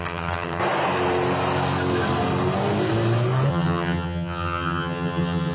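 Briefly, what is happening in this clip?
Car engines running hard in a film car chase over tyre and road noise.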